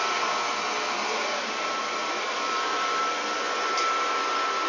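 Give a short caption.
Robot vacuum cleaner running, a steady motor hum with a steady whine.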